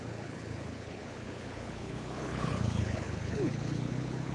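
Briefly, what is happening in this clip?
Steady rushing of a shallow, rocky river.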